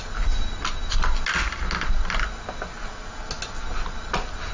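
Typing on a computer keyboard: a run of separate keystrokes at an uneven pace, with short pauses, as a line of CSS code is edited.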